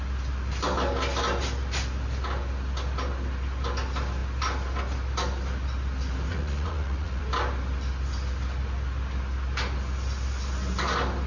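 Black plastic stretch-wrap film being torn and pulled off a motorcycle shipping crate: irregular crackling rips and crinkles, a cluster of them near the end, over a steady low hum.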